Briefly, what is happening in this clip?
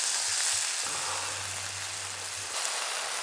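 Chicken pieces and lamb fat sizzling in a steady hiss, pressed between two heated stones.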